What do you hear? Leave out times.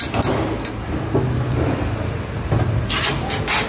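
Scattered knocks, taps and clinks of hands working on a metal door rail and glass-door fittings.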